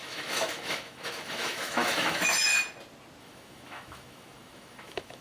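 Metal clattering and clinking as an espresso machine portafilter is fetched and handled among other metal kitchen items, with a short ringing clink about two seconds in. After that it is quieter, with a single sharp click near the end.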